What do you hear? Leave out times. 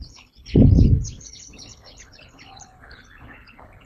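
Many wild birds chirping and calling.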